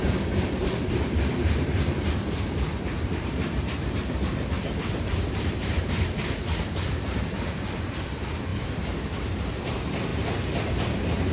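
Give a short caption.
Freight cars of a slow-moving CSX manifest train rolling past, a steady low rumble with their wheels clicking over the rail joints.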